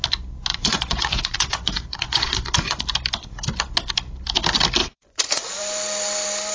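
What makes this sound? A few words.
keyboard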